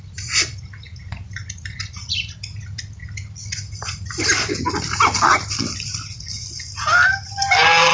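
Geese and piglets foraging in grass, with small crunching and rooting clicks. A few animal calls come about halfway, and a louder, harsh pitched call comes near the end.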